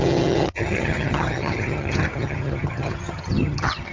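A motor vehicle engine running with a rising pitch, cut off abruptly less than a second in. A quieter low rumble follows.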